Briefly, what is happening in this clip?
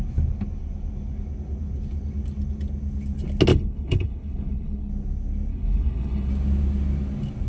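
2021 GMC Sierra X31 pickup driving through deep sand: a steady low engine and drivetrain rumble, broken by a few sharp knocks.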